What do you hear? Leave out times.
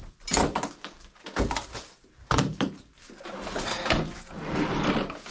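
Household junk and furniture being handled and thrown out: repeated knocks, thuds and bangs with stretches of scraping and rummaging.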